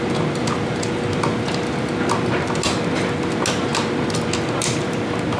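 Screwdriver tightening a brass terminal screw on an electrical outlet: a few faint, scattered clicks and ticks.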